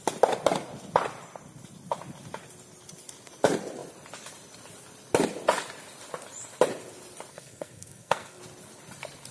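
A burning clump of living bamboo, its stems bursting with loud, sharp bangs, about ten at irregular intervals, some in quick succession. The bangs come from heated air and steam splitting the sealed sections of the stems.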